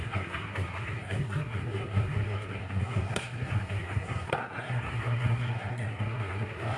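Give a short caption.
A heavy cleaver chopping grey emperor fish on a wooden block.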